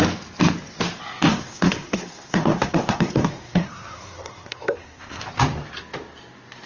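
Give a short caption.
Household objects being handled and set down during cleaning.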